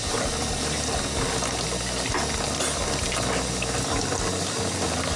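Cold water running steadily from a kitchen tap and splashing over hands and tomatillos into a sink, with a few faint ticks from handling.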